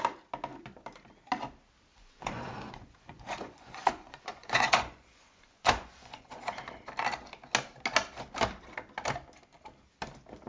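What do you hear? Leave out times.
Plastic body parts of a large-scale model locomotive clicking and knocking as they are handled and pressed together. The clicks come in busy clusters.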